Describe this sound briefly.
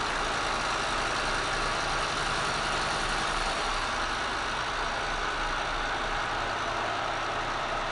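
Kearney & Trecker milling machine running a carbide face mill through cast iron, a steady cutting and machine hum as the cutter feeds across the square's face.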